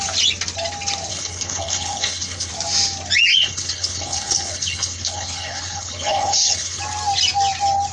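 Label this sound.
bird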